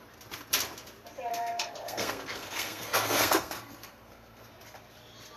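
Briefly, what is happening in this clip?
A young girl's voice in short phrases, with several sudden bumps and knocks close to the microphone.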